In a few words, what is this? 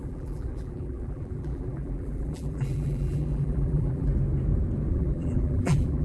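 car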